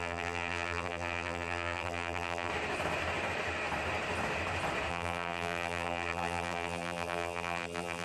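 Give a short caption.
Leyland National single-decker bus's diesel engine running steadily just after a cold start, smoking heavily.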